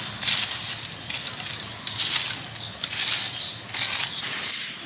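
Irregular swishing and scraping as a wooden stick pushes charcoal embers and ash up around a clay pot, about one swish a second.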